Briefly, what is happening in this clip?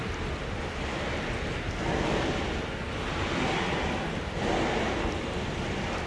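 Container wagons of an intermodal freight train rolling past.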